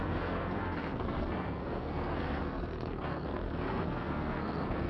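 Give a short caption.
Kawasaki KLX300R dirt bike's single-cylinder four-stroke engine running while riding, its note rising and falling with the throttle, under heavy wind noise on the microphone.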